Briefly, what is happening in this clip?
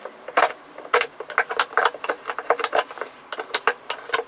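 Steel wood chisel cutting and paring a hexagonal recess into a wooden board: a quick, irregular run of sharp clicks and chips.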